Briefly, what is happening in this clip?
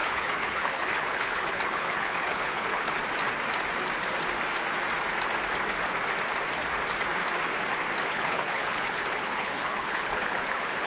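Large audience applauding steadily in a concert hall.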